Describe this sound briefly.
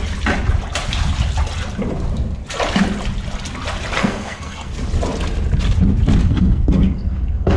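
Water splashing and sloshing in irregular bursts as a hooked sheepshead thrashes at the surface beside a kayak and is scooped into a landing net.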